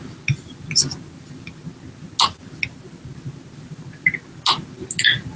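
Scattered faint clicks and taps, about seven of them spread unevenly, as from a laptop's keys or trackpad being handled.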